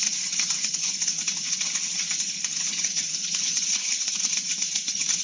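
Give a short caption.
Stick-welding arc from a buzz-box welder crackling and sizzling steadily over a low hum as a bead is run on steel tubing.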